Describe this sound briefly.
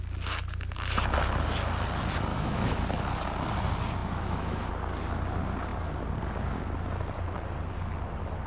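A vehicle running: a steady low engine rumble under rushing road and wind noise.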